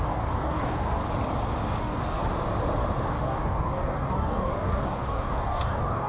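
Steady drone of road traffic crossing a highway overpass.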